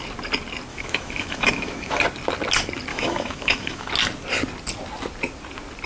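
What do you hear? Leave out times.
A person biting into and chewing a sauced fried chicken wing, with irregular crisp crunches.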